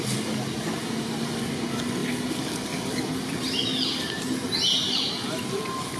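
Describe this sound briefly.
Steady outdoor background noise.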